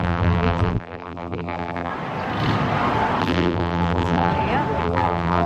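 Cars going by on a busy multi-lane road, with people talking in the background. The low rumble drops off sharply a little over half a second in, then builds again.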